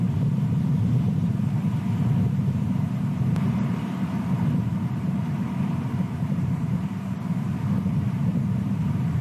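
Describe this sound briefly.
Steady low rumble with a faint, even hum above it, unchanging throughout; no distinct calls or impacts.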